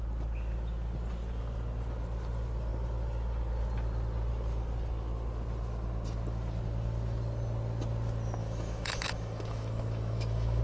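Steady low hum of a running motor, growing a little louder near the end, with a quick run of three sharp clicks about eight and a half seconds in.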